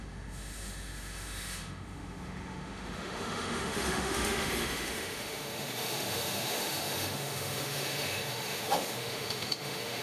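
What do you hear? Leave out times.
Drill press motor running steadily while its bit bores into a black pakkawood knife-handle block.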